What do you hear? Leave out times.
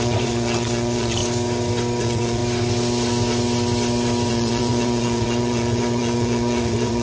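Electric potter's wheel motor humming steadily at one unchanging pitch.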